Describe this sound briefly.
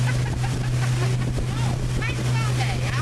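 Pontoon boat's outboard motor running with a steady, even low drone while under way, with wind on the microphone and water rushing past.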